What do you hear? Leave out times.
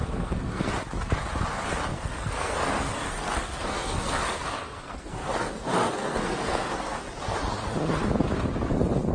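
Wind rushing over the microphone of a skier going down a piste, mixed with the hiss and scrape of skis on snow.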